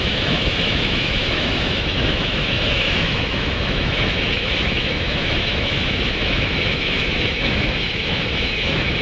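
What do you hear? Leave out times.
Steady wind noise on the microphone of a road cyclist's camera, riding at about 40 km/h.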